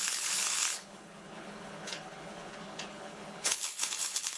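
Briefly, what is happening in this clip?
Wire-feed welder tack-welding a steel engine plate: two crackling welds.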